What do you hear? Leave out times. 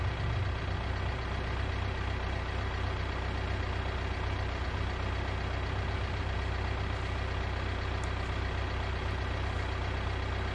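John Deere loader's diesel engine idling steadily.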